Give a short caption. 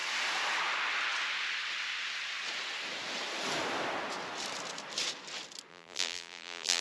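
A small wave washing up a pebble shingle beach with a steady hiss.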